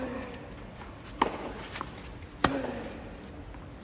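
Tennis rally on a clay court: four crisp racket-on-ball strikes traded back and forth about every second and a half, two of them followed by a short grunt.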